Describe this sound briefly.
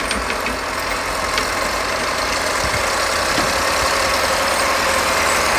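Distant engine of a 64-year-old Volvo tractor-loader running as it plows snow with its front blade, slowly growing louder as it comes nearer, with a few faint clicks.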